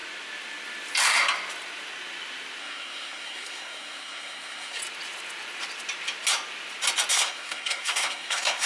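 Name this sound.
grill utensils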